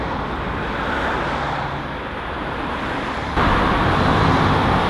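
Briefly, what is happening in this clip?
Outdoor city ambience.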